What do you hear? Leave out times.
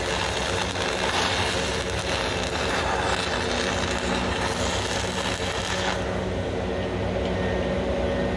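Stick-welding arc crackling steadily as a 5/32 electrode burns through the zinc galvanizing on structural steel.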